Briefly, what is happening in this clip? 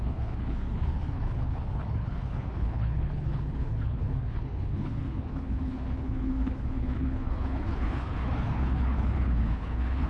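City street traffic: cars driving through an intersection over a steady low rumble.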